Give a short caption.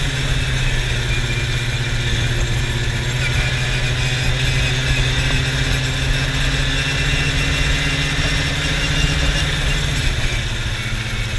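Quad bike engine running while being ridden on a paved road.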